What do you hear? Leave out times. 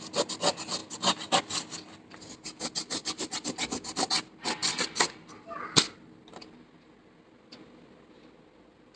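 A knife cutting through raw (unripe) jackfruit: runs of quick rasping strokes with short pauses between them.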